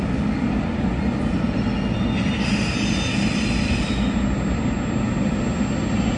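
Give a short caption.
Line 1 retrofitted resistor-control electric train standing at the platform, its equipment humming steadily.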